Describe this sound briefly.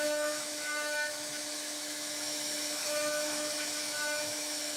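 CNC router spindle carving a relief pattern into a wooden panel: a steady whine with the hiss of the bit cutting wood.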